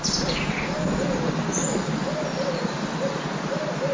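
Outdoor birdsong: a pigeon cooing over and over in short arched calls, with a few high chirps from small birds near the start and about two seconds in, over a steady low background hum.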